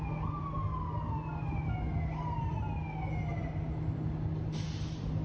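Emergency vehicle siren winding in slow falling wails, each dropping in pitch for about two seconds before jumping back up, over a steady low hum. A short hiss comes about five seconds in.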